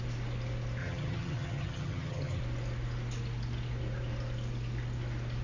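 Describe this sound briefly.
Reef aquarium pumps humming steadily.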